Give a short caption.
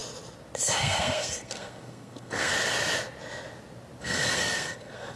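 A woman breathing hard from exertion during a resistance-band glute exercise set.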